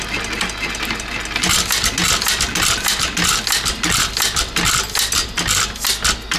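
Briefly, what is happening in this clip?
United 2.5 HP hit-and-miss engine coasting down after being shut off.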